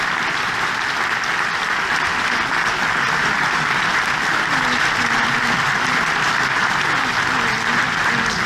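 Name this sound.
audience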